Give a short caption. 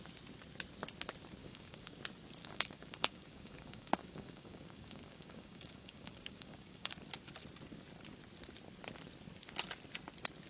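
Campfire crackling, with sharp, irregular pops over a low, steady rush.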